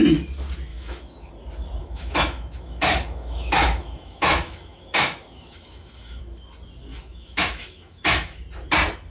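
Sharp knocks in two evenly paced runs, five and then four, about two-thirds of a second apart.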